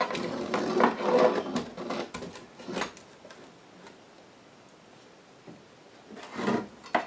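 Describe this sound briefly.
Handling noise of a small metal amplifier chassis being pulled out of a wooden record-player cabinet.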